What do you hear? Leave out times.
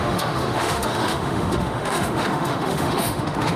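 Narrow-gauge mine train running on light rail, its small steel-wheeled mine cars rumbling and clattering with many sharp clicks and knocks from the track.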